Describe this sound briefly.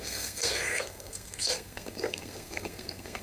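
A person biting into and chewing a khinkali dumpling, with soft mouth noises and scattered short smacks and clicks.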